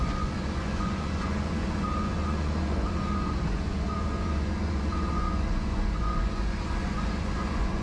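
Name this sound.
reversing alarm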